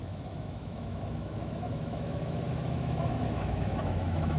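2010 Ford E-350 SuperDuty box truck driving slowly past at low speed, its engine growing louder as it comes near, with the engine note rising in pitch near the end.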